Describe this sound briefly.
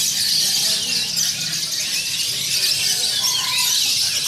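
A dense chorus of many caged songbirds of mixed kinds chirping and singing at once, a steady mass of high chirps and trills.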